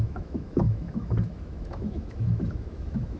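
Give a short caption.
Water lapping and knocking against the hull of a small boat on a river, with irregular short splashes over a low steady rumble.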